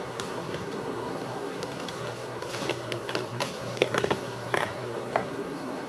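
Light scratching and rustling of Ragdoll kittens' claws catching on fabric and carpet, in scattered short clicks that bunch together about three and a half seconds in, over a steady low room hum.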